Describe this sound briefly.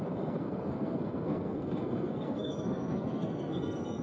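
ČD Cargo class 742 diesel-electric shunting locomotive passing slowly at close range, its diesel engine running steadily under a dense, even noise.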